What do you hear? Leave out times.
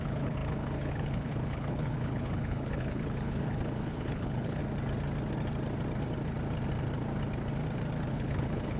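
Engine of a pompong, a small wooden river motorboat, running at a constant speed with the boat under way: a loud, steady low drone that does not change.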